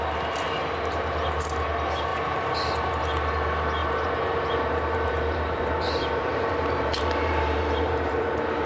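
Freight train of tank cars rolling steadily across a stone arch bridge: a steady rumble with faint steady ringing tones. A few short high chirps sound over it.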